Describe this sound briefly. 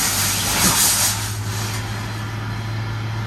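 The blower fan of an inflatable costume runs with a steady low hum and hiss, and the inflated fabric shell rustles as the wearer moves.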